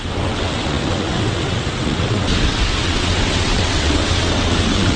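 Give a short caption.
High-pressure soap spray from a car-wash wand hissing steadily as it strikes the car's body panels.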